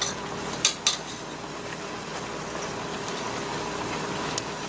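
Pork pieces sizzling in their juices in a pot as wooden chopsticks stir them. There is a steady hiss, with a few sharp clicks of the chopsticks against the pot in the first second or so and again near the end.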